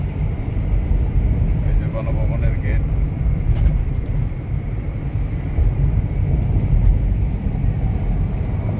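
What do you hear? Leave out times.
Steady engine and road rumble inside a moving ambulance's cabin.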